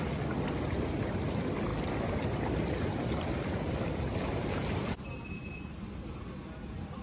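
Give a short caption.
Hot tub jets churning the water.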